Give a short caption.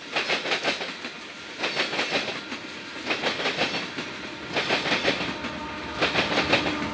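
Loaded coal gondolas of a freight train rolling past, their wheels clacking over the rail joints in a steady repeating rhythm.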